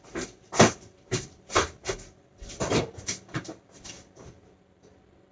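A quick, irregular run of short knocks, taps and rustles from kitchen items being handled, the loudest just under a second in, dying away after about four and a half seconds.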